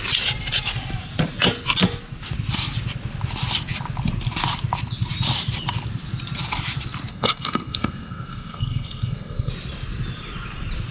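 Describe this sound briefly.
Handling noises of fishing bait being prepared on a concrete floor.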